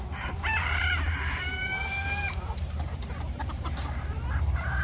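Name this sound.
rooster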